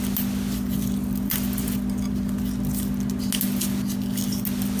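Dry bay leaves snapping and crackling as they are broken by hand into a bowl of salt and ground pepper: a handful of short, crisp snaps, several close together past the middle, over a steady low hum.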